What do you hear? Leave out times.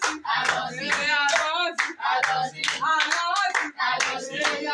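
A group of worshippers clapping their hands in a steady rhythm while singing together.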